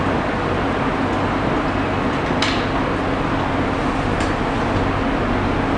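Steady room noise: an even hiss over a low mechanical hum, like a running fan. Two faint short taps of a marker on the whiteboard, about two and four seconds in.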